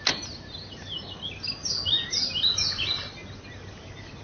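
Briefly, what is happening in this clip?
Small songbirds chirping and singing in short repeated phrases.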